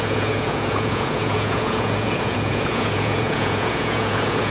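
A motorboat's engine running steadily with a low hum, under a constant rush of water and wind noise.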